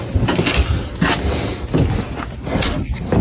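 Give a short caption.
Hand tools clinking and rattling as someone rummages through a Veto Pro Pac tool bag, with irregular short clicks throughout.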